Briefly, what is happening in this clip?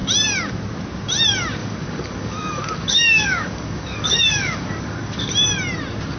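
Meowing plush puppy toy playing recorded kitten meows.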